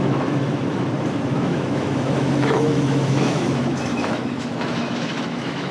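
Old diesel locomotive running as it pulls a train in past the platform, with a steady engine hum over rail noise; the engine note fades about four seconds in.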